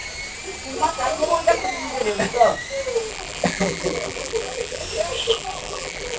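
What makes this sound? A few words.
voices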